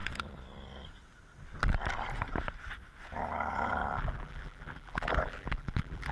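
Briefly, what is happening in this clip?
Knocks, clatter and rubbing of a GoPro hanging from a pitbull's collar as it plays tug with another dog over a rope toy. Sharp knocks come in clusters.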